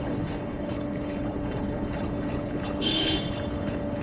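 A car idling with a steady hum, and one short car horn toot about three seconds in.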